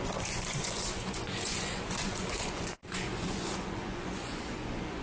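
Rapid clicks and rustles of hands rummaging among cables and a plastic bag to pick up a power bank. The clatter stops abruptly about three seconds in, leaving faint room noise.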